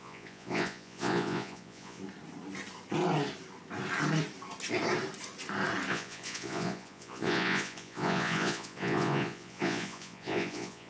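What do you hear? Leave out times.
Dogs growling while they play-fight.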